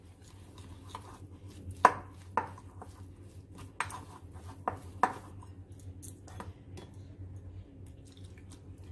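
Metal spoon scraping and tapping against a bowl while stirring a dry mix of flour and spice powders, in light, irregular clicks with a few sharper taps.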